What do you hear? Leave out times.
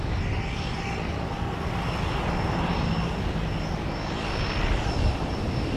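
Twin-turboprop engines and propellers of a de Havilland Canada DHC-6 Twin Otter running as it moves away low over the runway, the pitch falling as it goes.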